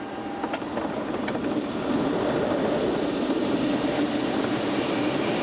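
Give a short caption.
Steady rush of airflow over the canopy of an SZD-59 Acro glider, heard from inside the cockpit, with no engine.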